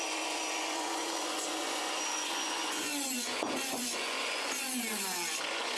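Hand-held rotary tool with a sanding drum sanding a cedar hatchet handle. Its whine holds steady for about three seconds, then dips in pitch again and again as the drum is pressed into the wood.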